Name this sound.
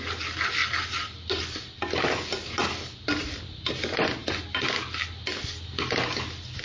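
spoon stirring pot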